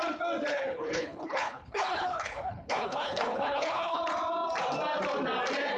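A group of voices singing together with handclapping on a steady beat, about two to three claps a second; the singing dips briefly one and a half to two and a half seconds in.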